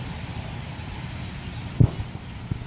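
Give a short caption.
Steady low outdoor rumble with a few short knocks.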